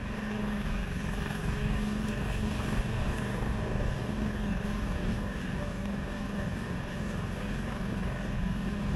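Small outboard motor on an aluminium tinny running steadily under way, an even engine drone held at one speed.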